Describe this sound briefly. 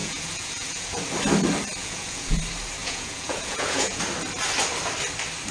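Romanesco broccoli and skate pulp, loosened with a little broth, sizzling steadily in a frying pan on a gas flame, with occasional sharp clicks.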